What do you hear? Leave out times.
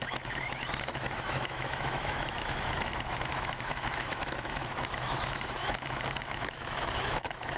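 Onboard sound of an Associated radio-controlled short-course buggy racing on a dirt track, heard from a camera inside its body: motor and drivetrain whine rising and falling with speed over steady tyre and chassis noise.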